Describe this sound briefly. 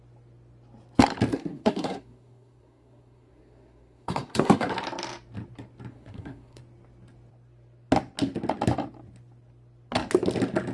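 Hard plastic toy pieces clattering in five short bursts: the Angry Birds slingshot launcher firing bird figures into K'NEX brick towers, and the figures and pieces knocking and rattling on a hard tabletop.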